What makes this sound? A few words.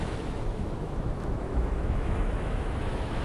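ocean waves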